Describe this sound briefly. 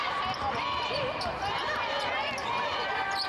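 Live basketball game sound in an arena: a basketball bouncing on the hardwood court, sneakers squeaking in short bursts, and players and spectators calling out.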